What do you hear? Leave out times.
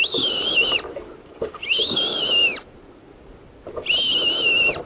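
Predator fox call squealing to draw in a fox.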